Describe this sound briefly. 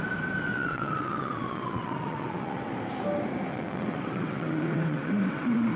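Emergency vehicle siren wailing, its pitch sweeping slowly up and down several times, over steady city street traffic noise.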